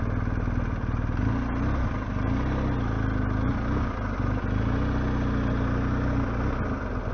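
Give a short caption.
Motorcycle engine running at low road speed, with wind noise on the rider-mounted microphone.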